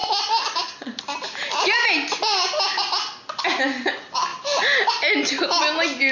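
A baby laughing in a fit of belly laughter, peal after peal with only short breaks for breath.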